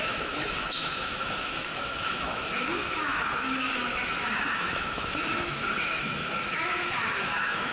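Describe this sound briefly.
Indistinct voices echoing through a train station corridor, over a steady high hum.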